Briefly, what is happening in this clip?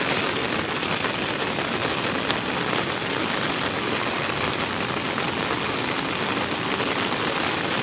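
Steady rain falling on open river water, an even hiss with no break.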